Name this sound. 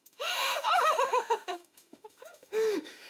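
woman screaming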